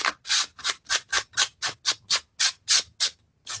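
Hand-sanding painted wood with a piece of coarse sandpaper, quick back-and-forth strokes about five a second, with a short pause before a last stroke near the end. The sandpaper is scratching through green paint and crackle medium to distress the finish.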